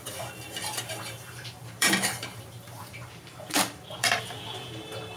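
Metal spatula clattering against an iron tawa and kitchen ware: three sharp knocks, about two, four and four and a half seconds in, the first with a short scrape after it.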